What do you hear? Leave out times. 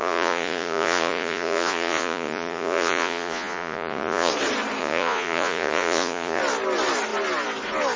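NASCAR Cup Series stock cars' V8 engines at full racing speed, passing close by one after another in a continuous stream.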